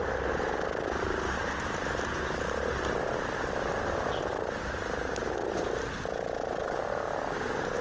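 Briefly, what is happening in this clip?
Common frogs calling in a breeding chorus.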